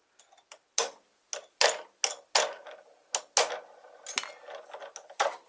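Small hammer striking a hardwood block held against a fitting on a model plane's nose gear, about eight sharp knocks at uneven spacing, driving the part down a little at a time.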